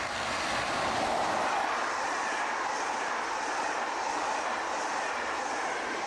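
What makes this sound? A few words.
train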